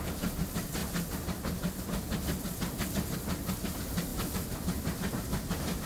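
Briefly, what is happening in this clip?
GWR Collett Goods 0-6-0 steam locomotive running under steam, heard from the footplate: a quick, even beat of exhaust, with steam hiss and the wheels running on the rails.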